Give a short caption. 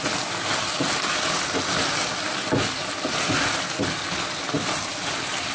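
Fish and drumstick pieces sizzling in hot oil in a nonstick frying pan while a wooden spatula stirs them, with a handful of sharp knocks of the spatula against the pan.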